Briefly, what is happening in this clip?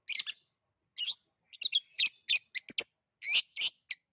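Long-tailed shrike (cendet) singing.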